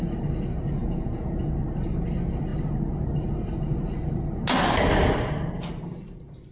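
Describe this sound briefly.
A 2014 PSE Dominator compound bow being shot.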